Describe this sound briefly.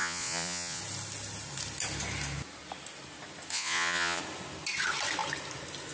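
Metal spatula stirring a watery potato curry in a kadhai: the liquid sloshes and swishes, and the spatula scrapes and clinks against the pan several times.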